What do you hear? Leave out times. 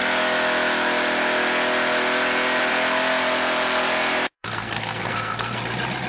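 Mud bog truck's engine held at high revs as the tyres churn and throw mud.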